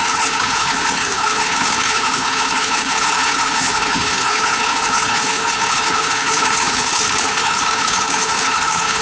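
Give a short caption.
Small Duck stair-climbing slide toy running on 9 V from a bench power supply: its small electric motor whines steadily while the plastic moving-stair mechanism clatters.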